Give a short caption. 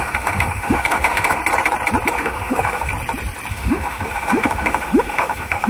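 Homemade plastic-bottle wind spinner, a rat and bird scarer, turning in the wind and clattering on its metal rod in a fast, uneven run of clicks.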